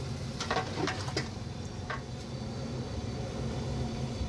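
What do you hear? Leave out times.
Metal utensils clinking and scraping against a cooking pot.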